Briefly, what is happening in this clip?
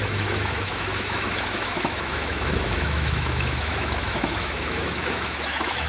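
Water pouring and trickling around a Glockemann water-powered piston pump sitting in a ditch fed by a culvert.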